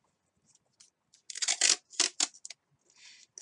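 Masking tape pulled off its roll and torn: a loud ripping rasp with sharp crackles about a second in, then a shorter, softer pull near the end.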